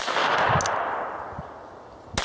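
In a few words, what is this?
revolver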